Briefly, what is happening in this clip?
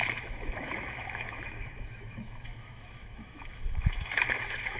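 A hooked river bass splashing at the water's surface beside the boat as it is reeled in, in three bursts of splashing.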